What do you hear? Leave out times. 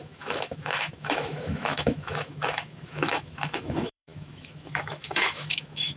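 Hard baked clay being bitten and chewed close to the mouth.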